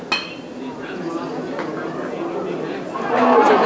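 A metal baseball bat strikes a pitched ball with a sharp ping about a third of a second in. Crowd chatter in the stands follows and grows louder in the last second.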